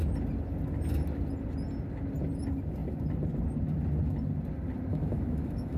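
Semi-trailer truck's diesel engine running under way with road noise, heard from inside the cab as a steady low hum whose note shifts a little under halfway through.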